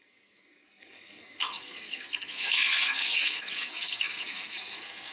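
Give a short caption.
Toilet flushing.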